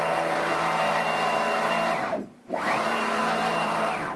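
The axis drive motors of a home-built 2×2 m CNC router whine as the machine makes rapid traverses at nearly 23 m/min. The pitch climbs as it speeds up, holds steady at full speed, and falls as it slows to a stop. This happens about two seconds in, with a brief break as it reverses, and again near the end.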